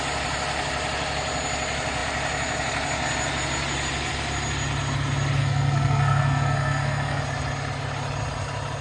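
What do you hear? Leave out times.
Diesel engine of a fire department aerial ladder truck idling steadily.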